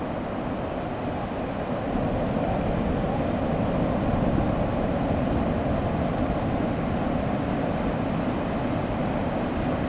Gravação das ondas da praia da Lagoinha em Ubatuba, São Paulo. Dia nublado com maré alta.
Record the waves of Lagoinha beach in Ubatuba, São Paulo. Cloudy with high tide.
Ubatuba - SP, Brazil, August 2018